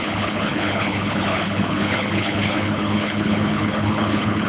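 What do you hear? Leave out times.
Single-cylinder diesel engine running steadily, driving a compost shredder's rotor as it chops green plant material.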